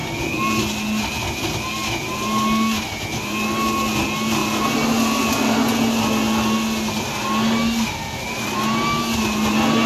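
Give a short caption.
Craftsman leaf blower-vacuum running in vacuum mode, sucking loose blown-in insulation up through its tube and out a dryer flex duct. Its motor whine runs continuously.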